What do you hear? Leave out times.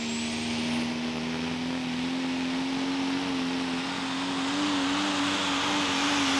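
Super stock Dodge pulling truck's turbocharged Cummins diesel running flat out under the sled's load, a high turbo whistle over a steady engine note that grows louder.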